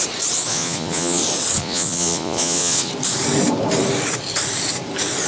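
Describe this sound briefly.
Paint spraying onto a car panel during a coat of colour: a hiss broken by many short gaps as the spray is started and stopped in quick passes.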